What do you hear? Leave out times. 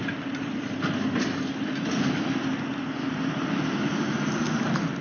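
A truck engine running steadily with a low drone.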